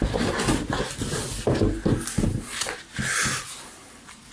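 Handling noises: short knocks and clicks of items being lifted out of a box, then a brief paper rustle about three seconds in as the pages of a book are leafed through.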